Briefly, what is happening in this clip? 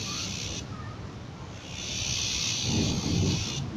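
Outdoor ambience under an approaching storm front.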